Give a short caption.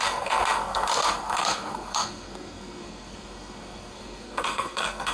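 Balls rolling and clattering down the zigzag wooden tracks of a large wooden rolling ball clock.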